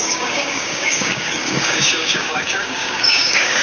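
A dog whimpering quietly, with a few slightly louder short sounds about one and a half seconds in.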